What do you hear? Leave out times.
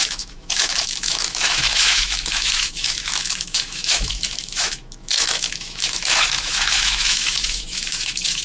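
Plastic shrink wrap on sealed trading-card boxes being torn open, crinkling and crackling continuously with bits of tearing.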